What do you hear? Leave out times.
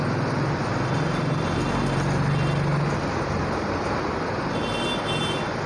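Background road traffic: a steady rush of noise.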